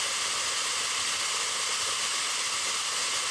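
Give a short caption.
Opened Samsung Spinpoint F3 EcoGreen HD203WI 5400 rpm hard drive spinning: a steady hiss of air from the exposed platters with several steady high tones from the spindle motor.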